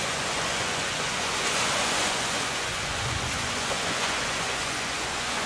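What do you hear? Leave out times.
Wind and water rushing around a sailing boat under way.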